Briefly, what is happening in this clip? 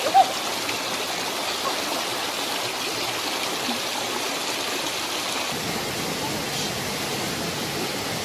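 Shallow rocky stream rushing steadily over stones.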